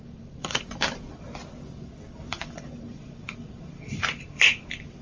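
Scattered light clicks and rustles of small plastic toy parts and a paper leaflet being handled while the parts are fitted together, with one sharper click about four and a half seconds in.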